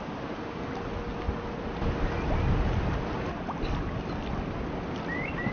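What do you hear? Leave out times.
Outdoor riverside ambience: wind rumbling on the microphone over the wash of the river water.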